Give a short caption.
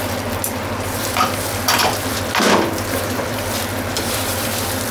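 Okra and deep-fried tofu stir-fry sizzling steadily in a frying pan while being stirred with chopsticks.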